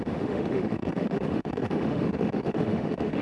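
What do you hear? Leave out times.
Steady rush of wind and engine noise inside the cargo hold of a C-17 Globemaster III flying with its rear ramp open.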